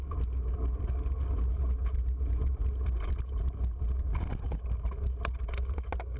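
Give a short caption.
Wind buffeting an action camera's microphone on a mountain bike riding a rocky dirt singletrack: a steady low rumble with frequent clicks and knocks as the bike rattles over stones.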